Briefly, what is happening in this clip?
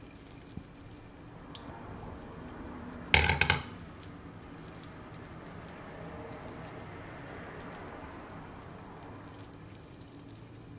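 Mackerel croquette frying in oil in a skillet, a faint steady sizzle, while hands work the croquette mixture in a plastic bowl with scattered small clicks. Two sharp knocks stand out.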